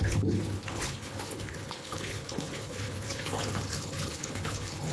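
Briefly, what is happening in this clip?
Tap water running and splashing into a plastic tub in a stainless-steel sink as a raw leg of mutton is rinsed under it and turned by hand.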